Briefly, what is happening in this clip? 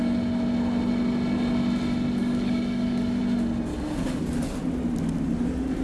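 Alexander Dennis Enviro200MMC single-deck bus heard from inside the passenger saloon: diesel engine and Allison automatic gearbox running steadily under way.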